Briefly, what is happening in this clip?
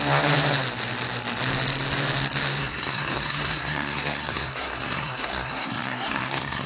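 Tricopter's electric motors and propellers running, heard from the camera mounted on the craft: a steady buzzing hum whose pitch rises and falls with the throttle.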